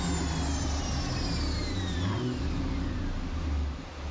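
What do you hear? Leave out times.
Toyota Supra MK4's 2JZ twin-turbo straight-six running on a rolling-road dyno.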